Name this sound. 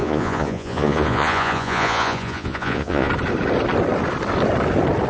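wind noise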